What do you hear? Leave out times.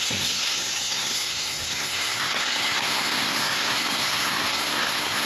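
Kitchen cooking sounds.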